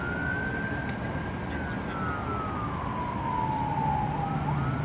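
Emergency vehicle siren on a slow wail: it rises, holds high, slides slowly down over about three seconds, then climbs again near the end, over a steady low rumble.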